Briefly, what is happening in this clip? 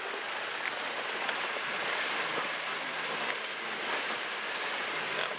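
A Toyota off-road vehicle driving slowly along a rough dirt track: a steady rush of tyre and road noise, with frequent small knocks and clicks from stones and ruts under the tyres.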